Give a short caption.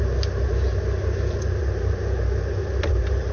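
Steady low rumble of passing road traffic, with a few faint clicks over it.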